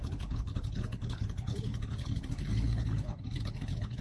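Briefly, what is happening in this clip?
Engine of a rat-rod pickup running steadily as it creeps along at walking pace, a low rumbling exhaust note, with faint crowd voices.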